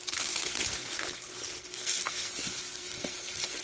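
Clear plastic wrapping bag crinkling and crackling as it is pulled off a backpack. The rustling is loudest about half a second to a second in, then goes on as scattered smaller crackles while the plastic is bunched up.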